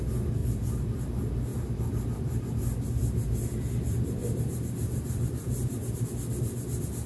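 Wax crayon rubbing across paper in repeated short arcing strokes, a faint scratchy sound, over a low steady hum.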